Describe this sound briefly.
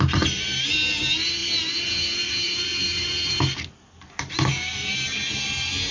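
Small electric screwdriver running as it backs out the Phillips screws from the plastic back of the sensor.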